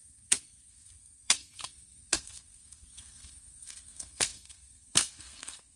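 Sharp, irregular snaps and cracks, about seven of them, unevenly spaced, the loudest a little over a second and five seconds in.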